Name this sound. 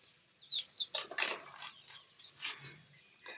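animal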